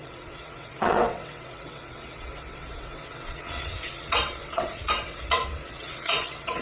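Wooden spoon stirring chopped onions in olive oil in a stainless steel pot, over a faint sizzle. One sharp knock of the spoon on the pot about half a second in, then a run of short knocks and scrapes against the pot through the second half.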